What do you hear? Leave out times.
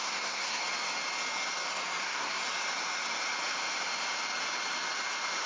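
Handheld blow dryer running steadily, blowing on starch-sprayed paper sails to set them into a billowed shape.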